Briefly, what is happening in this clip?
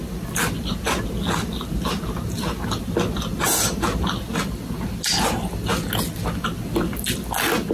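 Close-up mouth sounds of chewing and crunching Thai glass-noodle salad with raw vegetables, fresh okra among them: soft, irregular crisp clicks and smacks throughout.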